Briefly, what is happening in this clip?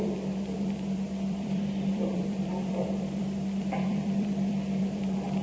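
A steady low electrical hum with background hiss.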